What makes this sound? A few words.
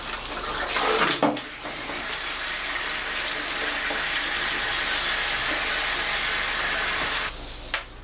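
shower spray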